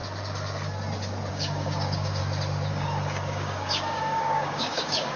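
Eurasian tree sparrows giving short, sharp chirps, scattered and coming thicker near the end, over a low steady hum that fades away about four seconds in.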